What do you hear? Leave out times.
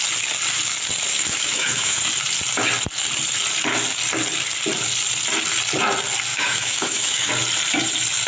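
String beans, garlic and chili sizzling in hot oil in a metal frying pan.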